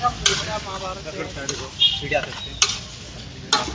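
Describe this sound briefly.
Metal spatula stirring and scraping a sizzling chole and paneer mixture on a large flat tawa, with a frying sizzle throughout. Sharp clacks of the spatula striking the griddle come several times.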